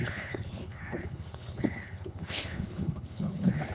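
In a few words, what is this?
crow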